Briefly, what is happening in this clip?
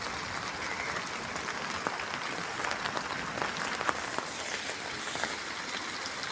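Heavy rain falling steadily on a tomato field, an even hiss of rain with no let-up.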